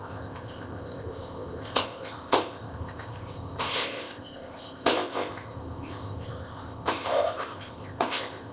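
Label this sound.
spoon and pan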